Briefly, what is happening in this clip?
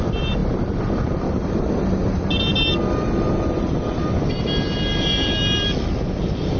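Vehicle horns honking in short repeated bursts at several different pitches, over a steady din of road traffic.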